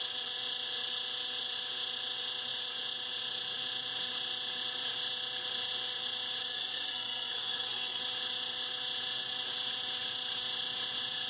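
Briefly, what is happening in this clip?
Leaf blower used as a starter, running with a steady whine as it blows air through a homebuilt turbocharger-based turbojet.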